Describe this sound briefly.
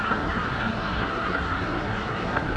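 Steady wind and water noise on a boat at sea.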